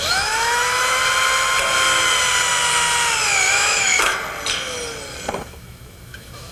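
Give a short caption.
Power drill driving a fastener into galvanized steel tubing to fix a flat angle bracket.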